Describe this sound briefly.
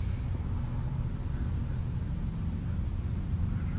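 An insect trilling steadily on one high pitch over a low rumble.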